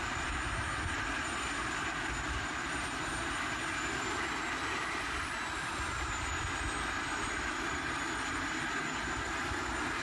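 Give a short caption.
Small jet turbine engines of a jet-powered hoverboard running at a loud, steady roar with a thin high whine.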